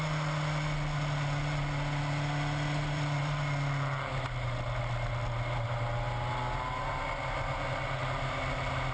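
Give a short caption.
Motorcycle engine running on the move.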